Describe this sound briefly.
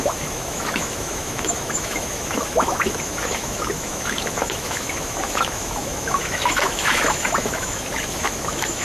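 Night insects trilling in one steady high-pitched drone over light waves lapping and trickling against lava rock.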